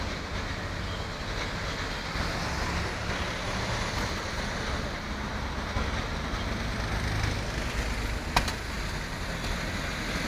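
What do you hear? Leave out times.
Busy road traffic: a steady rumble of car and van engines and tyre noise, with vehicles passing close by.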